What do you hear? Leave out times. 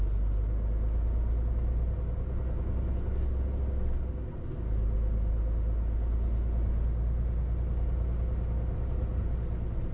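Scania R450 articulated lorry driving: a steady low engine drone and road rumble.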